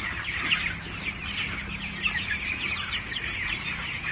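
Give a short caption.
A flock of 26-day-old broiler chickens cheeping.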